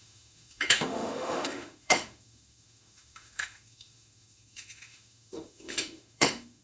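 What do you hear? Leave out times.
Eggs being cracked one after another into a pan of simmering vegetables: about twenty sharp knocks and clicks of shell and crockery, scattered irregularly.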